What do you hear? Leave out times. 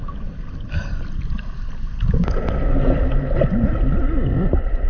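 Underwater sound heard through a diving camera: a low muffled rumble of moving water with gurgling bubbles.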